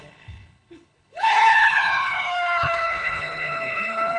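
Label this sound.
human voice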